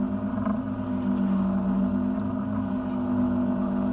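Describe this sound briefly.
Lobster boat's engine running steadily, a pitched drone that wavers slightly as pots are hauled.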